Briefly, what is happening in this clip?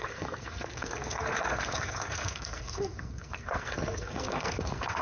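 Water splashing and trickling as a person washes with cupped hands.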